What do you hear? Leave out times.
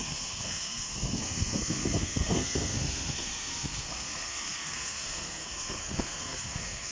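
Hudswell Clarke 0-6-0 saddle tank steam locomotive passing with its cylinder drain cocks open: a steady hiss of steam, over irregular clanks and knocks from the wheels and coaches on the rails.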